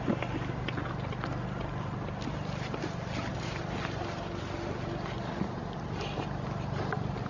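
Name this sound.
rooster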